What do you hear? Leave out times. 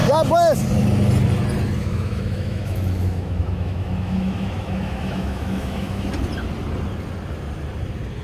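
Street traffic: vehicle engines and tyres give a steady low rumble.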